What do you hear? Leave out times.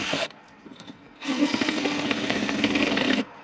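Cordless drill-driver driving screws into a timber frame: four runs of the motor.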